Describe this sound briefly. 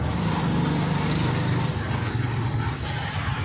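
A motor vehicle passing in the street.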